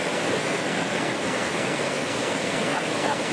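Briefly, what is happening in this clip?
Rushing water, such as a mountain river or stream, making a steady, even rush of noise.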